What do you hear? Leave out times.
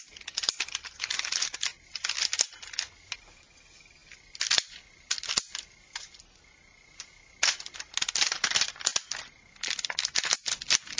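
Hard plastic parts of a Transformers Energon Tidal Wave toy clicking and snapping in clusters of quick clicks, with short pauses between, as its three ship sections are fitted together into one combined vehicle.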